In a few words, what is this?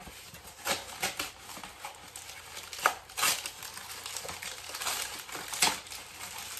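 plastic packaging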